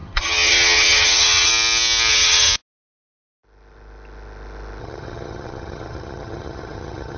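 Massage gun motor running: a loud, high-pitched whine with a rattle for about two seconds that cuts off suddenly. After a second of silence, the Lister T-Flex carbon-fibre massage gun's much quieter, lower hum builds up and holds steady.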